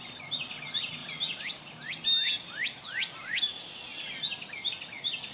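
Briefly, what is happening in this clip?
Northern mockingbird singing a long run of mimicked phrases, including imitations of northern cardinal and blue jay.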